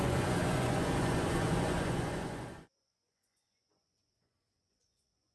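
Large drum sander running loudly and steadily with a steady low hum, as a glued-up eucalyptus slab passes through to flatten the top. There is a sharp knock just after the start, and the sound cuts off abruptly about halfway through, leaving near silence.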